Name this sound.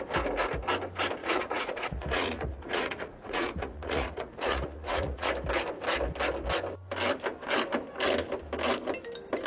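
ratchet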